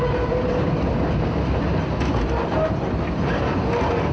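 Narrow-gauge steam train running, heard from aboard: a steady rumble with a few faint clicks of wheels over the rails. The locomotive's steam whistle ends about half a second in.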